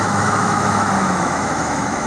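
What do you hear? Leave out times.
The Cummins six-cylinder diesel engine of a 1977 International Transtar grain truck running.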